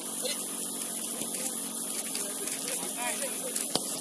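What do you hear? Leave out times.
Open-air ambience of an amateur football match on artificial turf: distant players' shouts and a few sharp thuds of the ball being kicked, over a steady electrical hum with a high whine.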